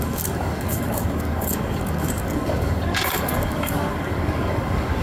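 Light metallic clinks and jingles of a metal chain bracelet being unfastened and handled, with a louder jingling cluster a little over three seconds in.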